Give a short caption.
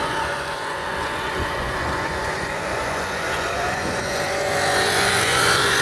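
Street traffic noise.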